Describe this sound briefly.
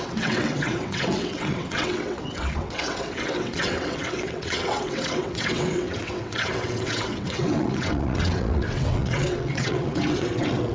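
Cow being milked by hand into a steel pail that already holds milk: a steady rhythm of squirts streaming into the milk from two hands working the teats.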